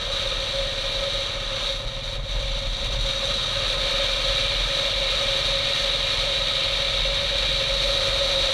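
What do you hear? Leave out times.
Motorcycle riding at steady speed: the engine running under a steady rush of wind on a helmet-mounted camera, with a constant whistling tone.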